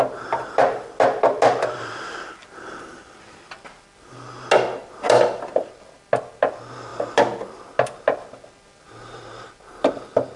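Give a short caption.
Sharp metal taps and clanks on a steel breaker panel enclosure, in three bursts of rapid strikes, as knockouts are worked out of the box.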